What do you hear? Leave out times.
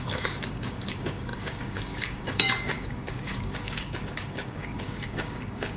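A person slurping and chewing wheat noodles and beef close to the microphone.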